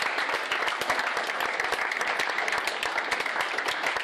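Group of people applauding: dense, steady clapping.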